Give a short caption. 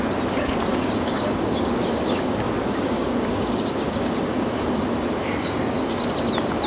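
Evening pond-side ambience of insects and birds.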